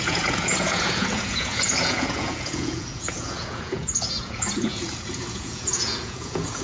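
Premix fuel trickling from a plastic fuel jug through its spout hose into a Yamaha YZ125's tank, a faint steady pour. Short falling bird chirps come every second or so over it.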